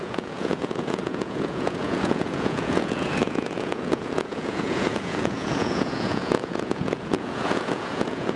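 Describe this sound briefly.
Many fireworks and firecrackers going off at once: a dense, continuous crackling and popping with no pause, cut through now and then by a few short whistles.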